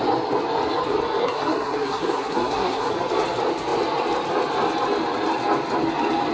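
O scale model train running steadily on the layout's track: a continuous rolling rumble of metal wheels on the rails, with the whir of the locomotive's motor.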